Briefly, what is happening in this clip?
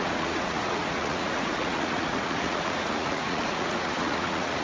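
River water running over shallow riffles, a steady even rush.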